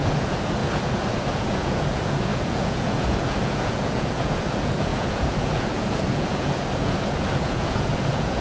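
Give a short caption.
Flowing forest stream water, a steady rush.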